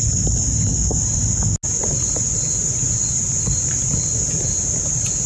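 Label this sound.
insects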